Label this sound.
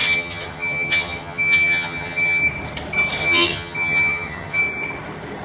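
backup alarm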